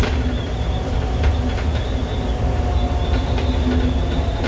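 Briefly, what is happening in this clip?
Scania N230UD double-decker bus on the move, heard from the upper deck: its five-cylinder diesel engine, freshly rebuilt, drones steadily with road rumble underneath, and the bodywork gives scattered short knocks and rattles.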